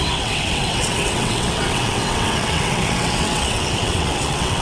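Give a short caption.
Street traffic: cars and scooters running and passing, with a steady hum of traffic and distant voices.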